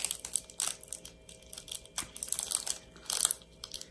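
Light, irregular clicking and rattling of small plastic diamond-painting drills handled in a plastic drill tray.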